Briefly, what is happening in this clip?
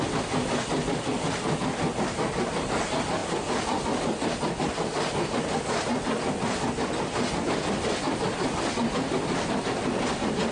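Steam tank locomotive working up a gradient, heard from beside its cab: a steady run of quick, regular exhaust beats with the clatter of the wheels on the rails.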